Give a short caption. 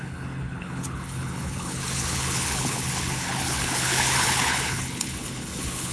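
A steady low engine-like hum over a haze of wind.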